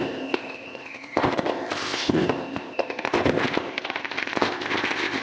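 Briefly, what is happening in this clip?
Many fireworks going off at once.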